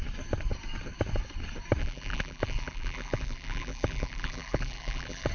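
A runner's footfalls on grass at a fast, even pace, about three strides a second, each one a short thud, over a low rumble from the jostled camera.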